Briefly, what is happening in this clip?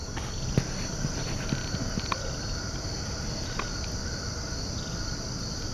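Steady, high-pitched chorus of insects chirring, with a few faint clicks.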